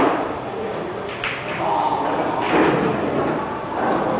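Snooker balls clicking on nearby tables: a few separate sharp knocks, about a second or more apart, over low chatter and the echo of a large hall.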